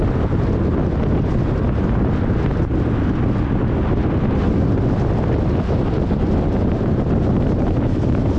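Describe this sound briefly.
Steady rumble of tyre and wind noise from a car driving at highway speed, with wind buffeting the microphone.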